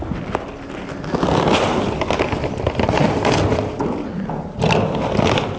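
Hydroton expanded clay pebbles poured from their bag into a black plastic bucket, a dense clattering rattle of small clay balls that starts about one and a half seconds in, after the bag is crinkled open, and runs for several seconds.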